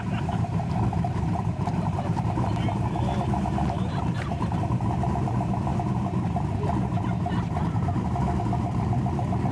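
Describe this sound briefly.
Twin-turbo Fox-body Mustang drag car running at the starting line.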